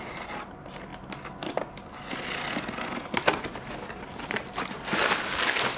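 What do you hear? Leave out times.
A cardboard shipping box being cut open with a box cutter, with scattered sharp clicks and scrapes.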